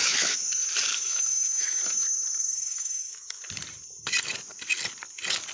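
Steady high-pitched insect drone, with scraping and rustling as a stick rakes through stony soil and dry leaves. The scrapes turn into sharper separate clicks and scratches a little past halfway.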